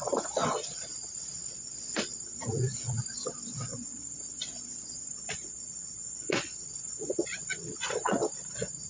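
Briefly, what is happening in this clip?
Steady high-pitched insect drone, with scattered knocks and thuds as oil palm fruit bunches are thrown up onto a truck's load.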